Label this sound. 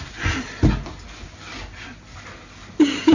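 dog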